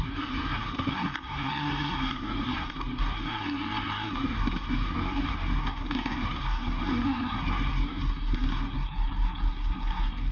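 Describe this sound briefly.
Enduro dirt bike engine running close to the microphone, revving up and dropping back again and again, with stretches of rapid throttle pulsing.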